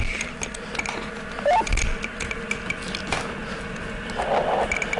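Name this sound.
walkie-talkie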